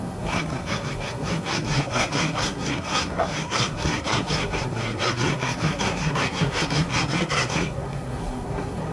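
Butcher's hand saw cutting through pig bone to take the forehand (shoulder) off a side of pork, in steady back-and-forth strokes of about three or four a second that stop about seven seconds in.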